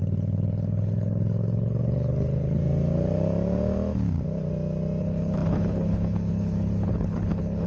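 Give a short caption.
Yamaha MT-07's parallel-twin engine through a Mivv Delta Race exhaust, heard from the rider's seat under way.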